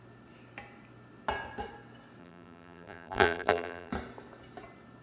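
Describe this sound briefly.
Kitchenware being handled.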